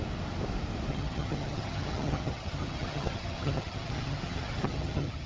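Strong wind buffeting the microphone in uneven low gusts, over the hiss of surf breaking on the beach; the hardest gust comes about four and a half seconds in.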